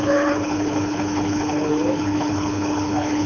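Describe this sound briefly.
Motor-driven noodle-making machine running steadily with a constant hum, its rollers pressing a sheet of flour dough.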